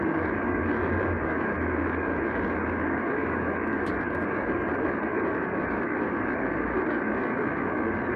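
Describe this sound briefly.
Portable radio on a weak AM signal.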